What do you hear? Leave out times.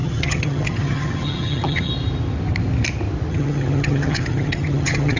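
Hard plastic toy pieces clicking and scraping as they are handled on a wooden table, over a steady low rumble.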